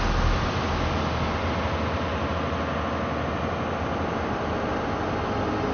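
Large multi-cylinder diesel engine of a generating set running with a steady, even noise.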